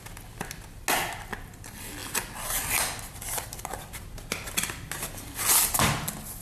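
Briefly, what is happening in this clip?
Close-up handling of packaging: a small cardboard box opened and a foam-plastic wrapping crinkled and pulled off a small UV nail lamp, with scattered sharp clicks and taps.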